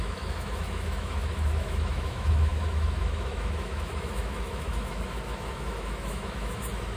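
Steady low rumble with an even hiss over it, a little louder about one and a half to two and a half seconds in.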